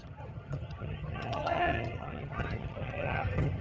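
Football being kicked on an artificial-turf pitch, a few sharp thuds with a harder one near the end, while players shout to each other.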